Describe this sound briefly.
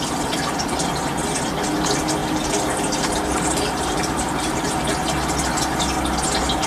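Running water, a steady even rush that goes on unbroken.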